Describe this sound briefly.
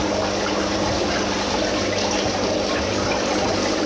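Aquarium pump's return flow splashing and trickling steadily into the tank water, with a steady low hum under it.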